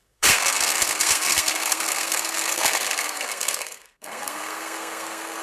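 Small portable shaker-bottle blender crushing Mentos mints into powder. It starts about half a second in with a loud motor hum and a rattle of the mints hitting the blades, stops about four seconds in, then runs again quieter and steadier with no rattle.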